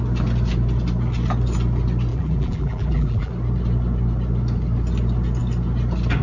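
Steady low hum of a motorhome's air conditioner running, with a few faint clicks and taps.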